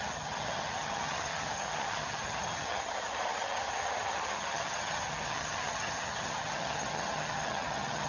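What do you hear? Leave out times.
A BAC Lightning F.6's single running Rolls-Royce Avon turbojet, running steadily on the ground without afterburner: an even jet roar with a constant high whine over it.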